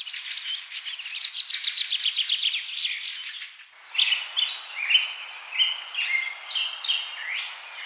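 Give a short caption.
Birds chirping and singing.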